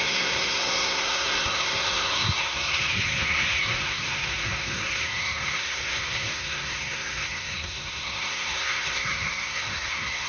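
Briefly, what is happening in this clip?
Angle grinder cutting through a steel pipe, the stub of an old basketball hoop post set in concrete.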